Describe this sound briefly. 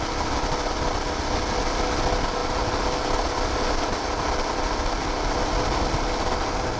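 Royal Enfield Himalayan's 411 cc single-cylinder engine running steadily while the motorcycle cruises at highway speed, with a low rumble and a constant rush of wind and road noise on the on-bike microphone.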